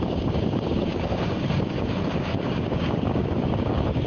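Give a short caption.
Strong wind buffeting the microphone in a steady, heavy rumble, over storm surf breaking on the shore.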